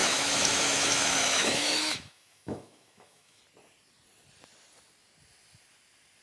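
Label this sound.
drill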